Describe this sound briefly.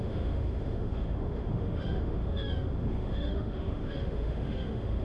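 Steady wind and water rumble on the microphone by the water.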